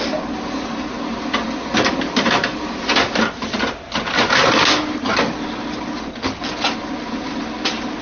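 Plastic paper cassette of a Canon MAXIFY MB2020 inkjet printer being handled, slid into the printer and pulled back out: a series of clicks and knocks, with a louder plastic scrape about four seconds in. A low steady hum runs underneath.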